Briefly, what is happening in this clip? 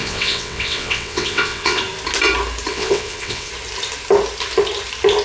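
Garlic, ginger and whole spices sizzling in hot ghee in an electric rice cooker's pot while they are stirred with a plastic paddle. There are scattered sharp crackles and clicks.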